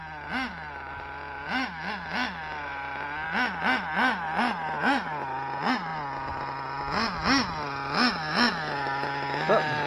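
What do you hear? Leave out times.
Nitro RC truck's glow-fuel engine (a Dynamite .26 with a tuned pipe, in a Kyosho Inferno ST) running, blipped again and again in quick short revs that rise and fall back to a steady idle pitch.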